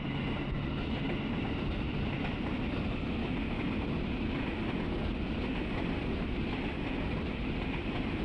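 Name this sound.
train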